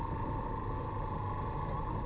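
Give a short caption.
Motorcycle engine running at an even, steady pace, heard from the rider's seat on a rough dirt road: a low drone and a steady whine that wavers slightly in pitch, over constant road noise.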